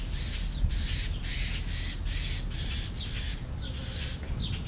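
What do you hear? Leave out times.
Many birds chirping and calling, short high calls repeated over and over.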